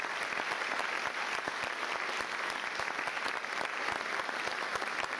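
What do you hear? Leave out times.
Concert audience applauding: dense, steady clapping from many hands.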